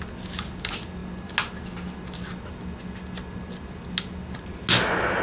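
Small handheld butane blow torch lighting: a few faint clicks as it is handled, then a sharp ignition click about four and a half seconds in, followed at once by the steady hiss of its flame.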